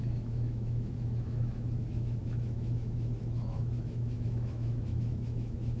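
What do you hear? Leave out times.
A steady low hum with no speech.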